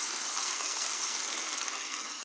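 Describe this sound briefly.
Model King class locomotive and coaches running fast on model railway track, a steady whirring rattle of the motor and wheels on the rails.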